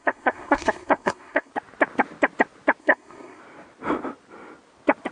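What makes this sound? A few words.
quack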